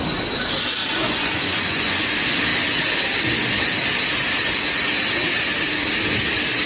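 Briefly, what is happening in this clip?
High-pressure water jets spraying inside and outside inverted 5-gallon bottles in a bottle rinsing and washing machine: a steady hissing spray over a thin, steady high whine.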